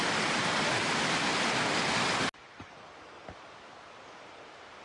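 Steady rush of flowing water, loud and even, that cuts off abruptly about halfway through, leaving only a faint hiss with two soft knocks.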